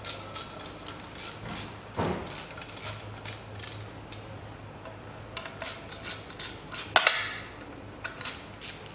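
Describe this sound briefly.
Screwdriver driving the screws that fix a thin steel brake dust shield to a Chery Amulet's front steering knuckle: irregular metallic clicks and scrapes of the tip on the screw heads and sheet metal.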